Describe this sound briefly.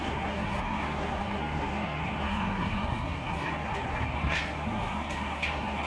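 Heavy machinery engine running steadily at the rocket's transporter-erector, with a few short knocks.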